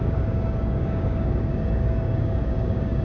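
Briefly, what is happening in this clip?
Helicopter in level flight heard from inside the cabin: a steady, loud low rumble of the rotor and engine with a thin, steady high whine above it.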